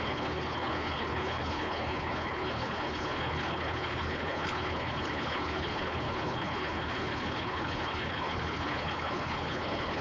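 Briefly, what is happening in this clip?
Caterpillar 3406B diesel in a Peterbilt cabover being started.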